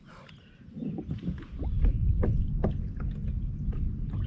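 Water sloshing against a plastic fishing kayak with a few light knocks on the hull, over a low steady rumble that comes in about one and a half seconds in.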